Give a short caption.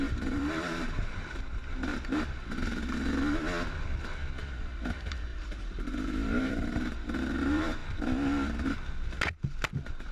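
Two-stroke KTM 250 SX dirt bike engine, heard from a handlebar camera while riding a trail, revving up and dropping back over and over as the throttle is worked. Scattered knocks and clattering from the bike over the rough ground run through it.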